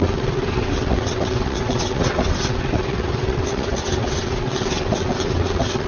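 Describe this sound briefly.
Sharpie marker writing on paper: quick squeaky, scratchy strokes come in clusters as each word is written, with short pauses between.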